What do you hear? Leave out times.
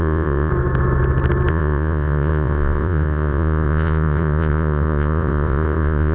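Side-by-side UTV engine running steadily at cruising speed, heard from on board, with a few light clicks and rattles.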